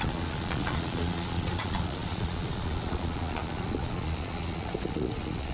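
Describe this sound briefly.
Class 03 steam locomotive, built 1936 by Borsig, rolling past close by: steam hissing, growing louder as it nears, with scattered clicks and clanks from the wheels and running gear.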